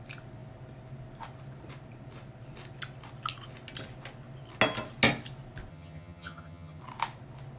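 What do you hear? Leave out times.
A person eating and chewing noodles and lobster with lip smacks and scattered short sharp clicks.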